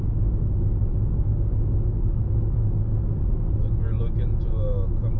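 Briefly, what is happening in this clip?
Steady low road rumble of a car cruising at highway speed, heard from inside the cabin: engine and tyre noise at an even level.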